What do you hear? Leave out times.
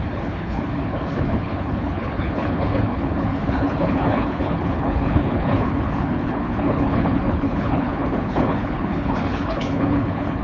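Electric train running on the line, heard from inside the car: a steady rumble of wheels and running gear with a low hum.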